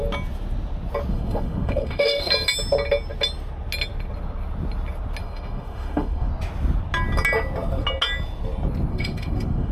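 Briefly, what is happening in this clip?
Heavy steel rigging hardware (shackles, a master link and wire-rope winch hooks) clinking and ringing as it is handled and fitted together.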